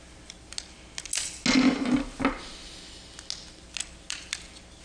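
Clicks and snaps of a small handheld presentation remote being handled and fiddled with close to a microphone, about nine separate clicks with one louder knock and short rattle about one and a half seconds in. The remote is failing for want of fresh AAA batteries.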